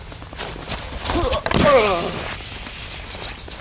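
Quick footsteps on snow, then a single loud thud a little under halfway through as a grip-taped snowskate deck is dropped onto the snow and jumped onto, with a short vocal exclamation around it.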